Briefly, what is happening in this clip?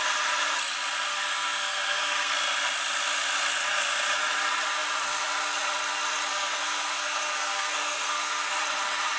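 Small benchtop mill-drill running steadily, its motor giving a constant hum with a few steady tones, while the cutter in its chuck bores into a wooden blank to cut round beads.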